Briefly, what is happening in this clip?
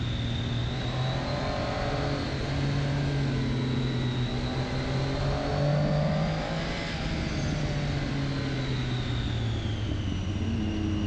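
Triumph Daytona 675's inline three-cylinder engine running under way.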